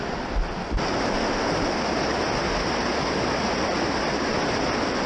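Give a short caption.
Steady rush of a small stream running fast over a shallow, rocky riffle.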